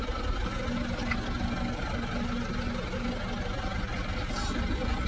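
An engine idling steadily, a low even rumble.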